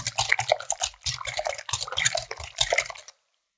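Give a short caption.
Wire balloon whisk beating an egg, milk and cream batter in a glass bowl: fast clicking and scraping of the wires against the glass.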